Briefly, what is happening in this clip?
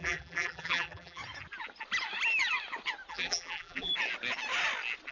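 A flock of ducks and other waterbirds calling: many short, overlapping calls in quick succession.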